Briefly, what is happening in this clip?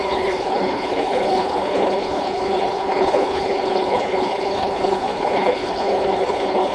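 Steady mechanical hum of operating-room equipment running.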